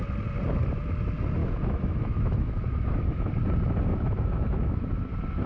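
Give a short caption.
Wind buffeting the microphone of a moving e-bike, over the steady whine of its Bafang BBS02 mid-drive motor.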